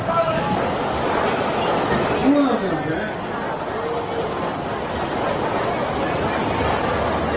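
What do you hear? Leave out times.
Wooden roller coaster train running on its track: a continuous rumbling roar, with people's voices heard over it.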